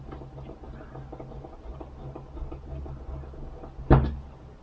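Small screwdriver working at the plastic housing of a Samsung B2100 phone: light scratching ticks, then a sharp click about four seconds in and a smaller one near the end.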